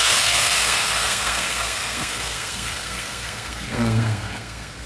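Hot pan sizzling as cooking cream hits browned black peppercorns and butter. The sizzle is loudest at first and dies down steadily over a few seconds.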